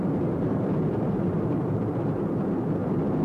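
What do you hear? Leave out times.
Steady drone of a moving car, its engine and road noise heard from inside the cabin.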